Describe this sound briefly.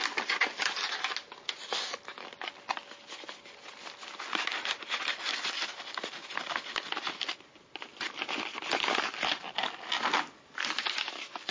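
Packaging being handled and crinkled.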